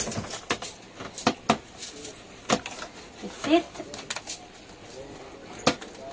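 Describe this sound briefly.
Paper flour bag and aluminium foil rustling and crinkling as the bag is handled and flour shaken out, with scattered light taps and clicks.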